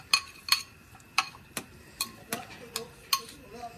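Metal ladle clinking and scraping against a large steel pan and a ceramic bowl as paye gravy is ladled out, a run of sharp clinks about two a second.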